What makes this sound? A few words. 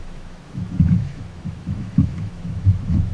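waves on hull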